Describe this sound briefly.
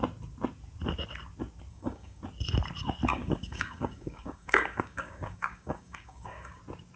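Close-miked eating of fried instant noodles (Indomie Mi Goreng) with cabbage: a steady run of chewing, crunching and wet mouth clicks.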